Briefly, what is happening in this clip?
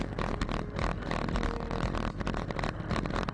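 Wind buffeting the microphone of a bicycle-mounted camera while riding, with constant rattling and knocking as the camera and bike jolt over the path.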